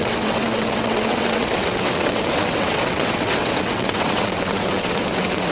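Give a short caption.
Caterham SP/300.R race car's engine at speed, heard from the open cockpit, revs rising and falling with gear changes and corners.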